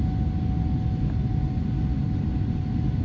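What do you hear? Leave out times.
Steady low roar inside the upper-deck cabin of a Boeing 747-8 climbing out after takeoff: airflow and its four GEnx engines at climb thrust, with a faint steady whine running through it.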